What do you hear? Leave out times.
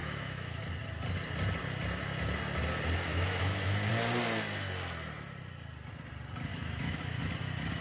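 Bajaj Discover's single-cylinder four-stroke motorcycle engine being kickstarted: a few kicks.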